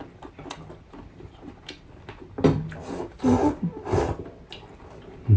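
Close-up eating sounds of rice noodle soup: wet chewing and mouth clicks throughout, with three longer noodle slurps between about two and four seconds in.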